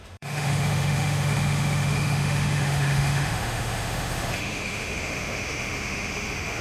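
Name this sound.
machine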